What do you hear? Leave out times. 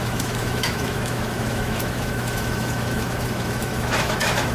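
Eggs sizzling steadily in hot oil in a nonstick frying pan, with a slotted spatula scraping and knocking against the pan a few times.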